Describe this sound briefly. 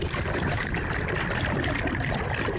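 Scuba diver's exhaled air bubbling out of the regulator and rising past the camera, heard underwater as long bursts of bubbling and gurgling with quieter gaps between breaths.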